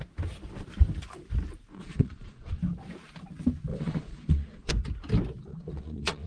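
Irregular knocks and thumps on a small boat, with handling noise from a rod and reel being worked hard against a hooked fish; a few sharp knocks stand out about four and a half and five and a half seconds in.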